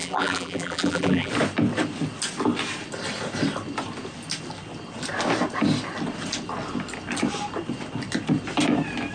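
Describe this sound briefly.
Close-up eating sounds of people eating rice and chicken curry by hand: irregular chewing, lip smacks and short mouth clicks, with an occasional light clink of a plate.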